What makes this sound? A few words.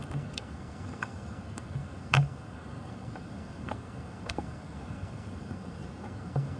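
knocking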